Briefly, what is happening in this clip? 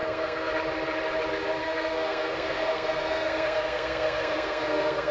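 Steam whistle of Nickel Plate Road 765, a 2-8-4 Berkshire steam locomotive, blowing one long blast.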